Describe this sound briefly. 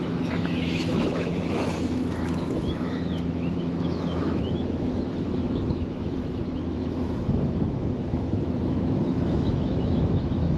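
Outdoor wind noise on the microphone, with a steady low hum underneath and a few faint high chirps.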